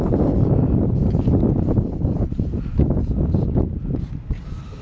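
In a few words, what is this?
wind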